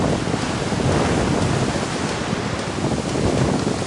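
Wind buffeting the microphone and water rushing past the hull of a racing yacht sailing fast under sail, a steady, loud rush of noise.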